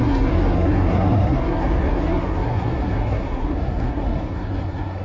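Small motorcycle's single-cylinder engine running steadily, gradually fading out.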